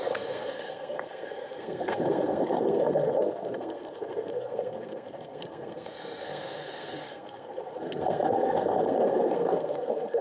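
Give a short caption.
Scuba diver breathing through a regulator underwater: a short high hiss on each inhale.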